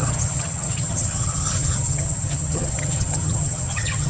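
Outdoor ambience: a steady low rumble under a continuous high-pitched insect whine, with a few faint short high sounds near the end.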